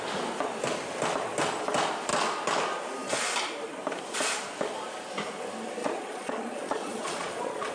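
A kitchen knife knocking on a cutting board in irregular strokes, two or three a second, as vegetables are cut. Two short scraping swishes come about three and four seconds in.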